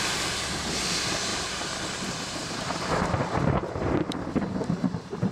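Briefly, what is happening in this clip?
Thunder from a thunderstorm.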